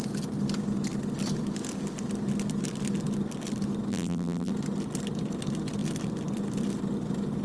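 A boat's engine running steadily, heard from on board as a low drone, with irregular crackling noise over it.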